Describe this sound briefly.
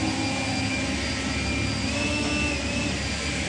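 A motor running with a steady high whine over a rushing hiss.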